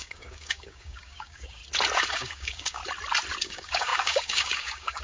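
Hands sloshing and scooping through shallow muddy water, with irregular small splashes and trickling water as a fish is groped for and lifted out by hand.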